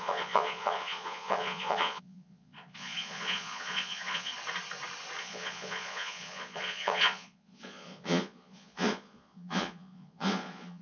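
Power drill boring through the outer skin and insulation of an electric water heater, with a rapid regular chatter. It stops briefly about two seconds in, runs again until about seven and a half seconds in, then a few short knocks and clicks follow.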